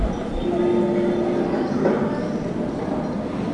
El Jazzar St, Acre, Israel - Knights Hall Acre
Knights Hall Acre